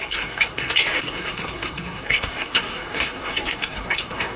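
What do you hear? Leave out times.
Eating by hand: fingers squishing and mixing rice with fish curry on plates, with wet smacking and chewing, heard as a quick, irregular run of sharp clicks.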